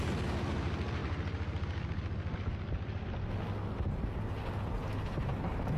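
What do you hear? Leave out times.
WWII propeller fighter planes flying past in a film soundtrack.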